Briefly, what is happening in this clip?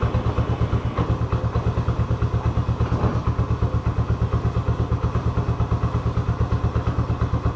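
Honda three-wheeler's single-cylinder engine idling steadily.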